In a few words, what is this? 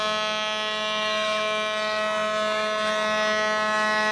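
ship horn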